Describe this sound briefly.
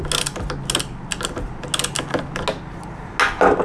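Rapid light clicking as the nut on an Evolve GTR electric skateboard's motor-cable connector is turned by hand to undo it.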